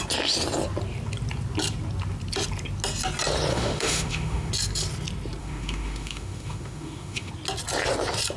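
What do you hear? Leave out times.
Metal spoon scraping and clinking on a stainless steel plate at irregular intervals, with chewing of milk-soaked rice between the clinks.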